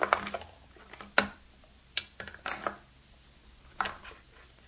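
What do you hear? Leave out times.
Small hard plastic clicks and taps as wired USB-C earphones and their cable are handled and lifted out of a phone box, about ten sharp ones in small clusters.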